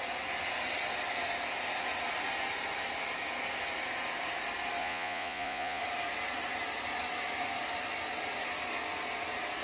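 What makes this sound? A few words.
band saw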